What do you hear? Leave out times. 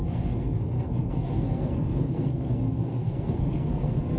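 Car driving at a steady speed: a continuous low rumble of road and engine noise that stays even throughout.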